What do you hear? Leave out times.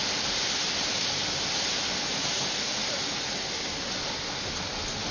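Heavy rain falling in a steady, dense hiss that swells and eases a little now and then.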